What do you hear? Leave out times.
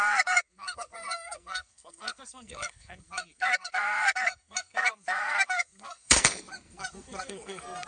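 Canada goose honks and clucks, loud and close, coming in quick runs with short breaks between them.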